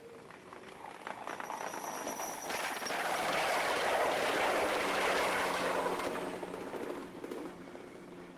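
A Kintetsu limited-express electric train passing on the track. Its running noise swells to a peak about three and a half to five and a half seconds in, with a brief high thin whine as it approaches, then fades away.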